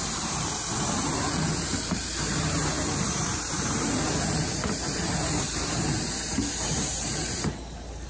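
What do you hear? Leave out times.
Carpet-cleaning machine running steadily with a hissing sound.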